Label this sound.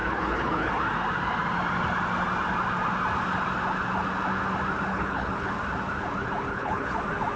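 siren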